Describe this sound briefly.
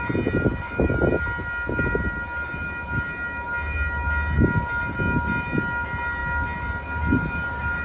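Grade crossing warning bells ringing steadily, over irregular low rushing noise.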